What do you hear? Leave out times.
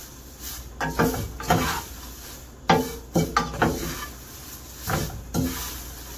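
A wooden spatula and wooden chopsticks stir crumbled seasoned laver (gim) and sesame seeds in a nonstick frying pan, making irregular scraping and rustling strokes against the pan.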